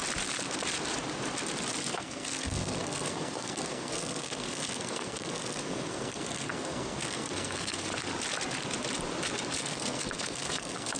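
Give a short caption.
River water rushing steadily, with frequent small sharp crackles and pops over it.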